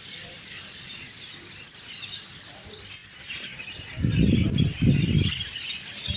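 A large flock of crated budgerigars chattering, a continuous dense high-pitched chirping. Two low rumbles come in, around the middle and near the end.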